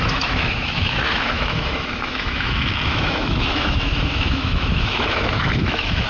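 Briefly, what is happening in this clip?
Mountain bike rolling fast down a dry dirt trail: tyres rumbling and crunching over the ground, with small rattles and knocks from the bike, under wind noise on the microphone.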